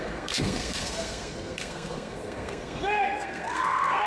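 Kendo tournament hall: two sharp impact cracks from the bouts, about half a second and nearly two seconds in, then drawn-out kiai shouts from the competitors near the end, over a steady reverberant hall murmur.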